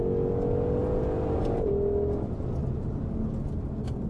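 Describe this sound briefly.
Ford Shelby GT500's supercharged V8 heard from inside the cabin under hard acceleration.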